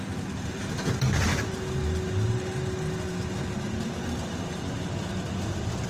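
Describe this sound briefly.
ZiU-682G trolleybus running, heard from on board: a steady electrical whine, with the motor's pitch rising as it moves off.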